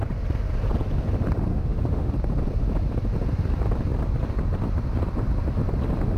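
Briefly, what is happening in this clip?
Steady wind rushing over the microphone of a moving motorcycle, with the BMW F800's parallel-twin engine running under it at cruising speed.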